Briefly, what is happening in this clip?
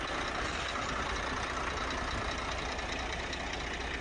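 Scania P114 380 truck's straight-six diesel idling steadily.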